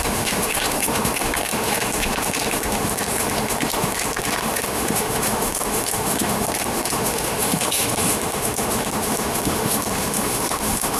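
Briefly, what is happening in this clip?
Maltese mother dog licking and chewing at her newborn puppy to clean it after the birth: a faint run of irregular wet clicks and smacks.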